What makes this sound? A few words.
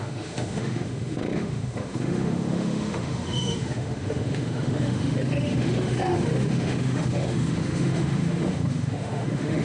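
engine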